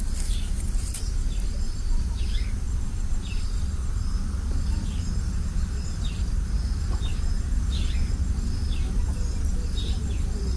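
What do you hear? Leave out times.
Hens clucking at a straw nest, with many short, falling high chirps throughout and a steady low rumble underneath.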